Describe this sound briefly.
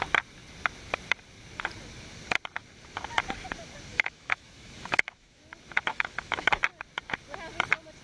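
Water slapping and splashing against a GoPro's waterproof housing held at the surface of a swimming pool below a waterfall: a rapid, irregular run of sharp clicks and taps over the steady rush of the falls.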